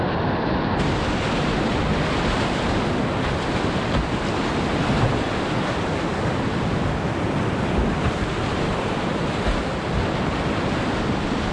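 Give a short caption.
Whitewater rapids rushing steadily, heard close up from a kayak running the rapid.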